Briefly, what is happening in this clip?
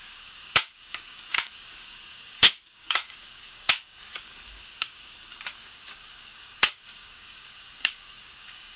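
Daisy Powerline 880 multi-pump air rifle being worked through a test run after reassembly.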